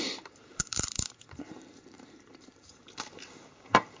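A bite taken from a crisp wafer bar: a few sharp crunches in the first second and a half, then quieter chewing.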